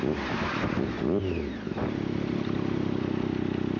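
Motorcycle engine revs rising and falling twice in quick succession, then settling into a steady note about two seconds in.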